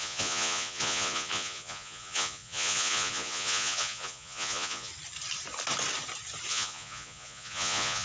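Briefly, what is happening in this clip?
Dry palm fronds and leaves rustling and snapping as they are pulled and cleared by hand, with footsteps splashing in shallow swamp water.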